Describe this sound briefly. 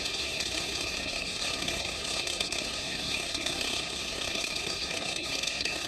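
Echo PB-770 backpack leaf blower's two-stroke engine started.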